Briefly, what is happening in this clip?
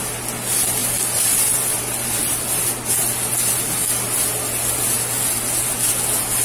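Plastic tinsel garland rustling and crinkling in light, scattered handfuls as hands fasten bows onto a wire wreath, over a steady high hiss.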